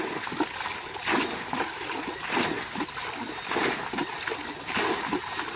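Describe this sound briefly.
Water being bailed out of a shallow muddy pool with a plastic bucket.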